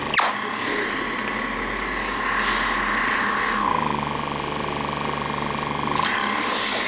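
Lumae Skin microdermabrasion wand's suction motor running with a steady whine as it is drawn over the skin, its low hum changing about halfway through. A sharp click comes about half a second in and another near the end.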